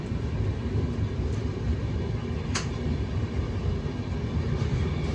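Passenger express train running on its rails, heard from on board: a steady low rumble, with one sharp click about two and a half seconds in.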